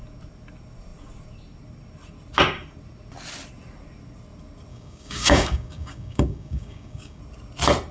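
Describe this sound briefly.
Chef's knife slicing fresh shiitake mushrooms on a wooden cutting board.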